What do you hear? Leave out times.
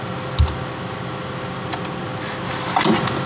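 Sparse clicks of a computer keyboard and mouse in near silence.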